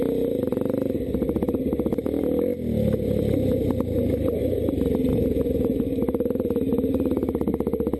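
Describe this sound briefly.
Enduro dirt bike's engine running under load, its revs rising and falling with the throttle, with clatter from the bike jolting over rocks and ruts.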